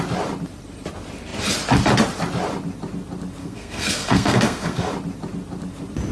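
A cat and a dog scuffling in a face-off: three short noisy bursts about two seconds apart.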